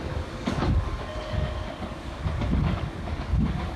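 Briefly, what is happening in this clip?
Kintetsu 6400-series electric train pulling out and accelerating away.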